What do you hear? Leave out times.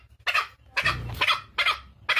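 Green junglefowl lure call.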